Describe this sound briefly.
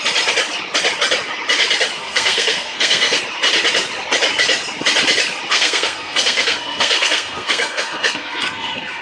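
Container freight train passing: the wagon wheels clatter over the rail joints in a quick, regular rhythm.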